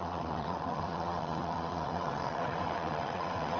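Used-oil burner stove running with a steady, even rushing noise. It is burning cleanly with a blue flame.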